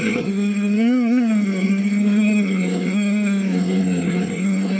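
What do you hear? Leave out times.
Electric motors and propellers of a 250-size FPV racing quadcopter heard from its onboard GoPro: a loud, continuous buzzing hum whose pitch wavers up and down again and again as the throttle changes.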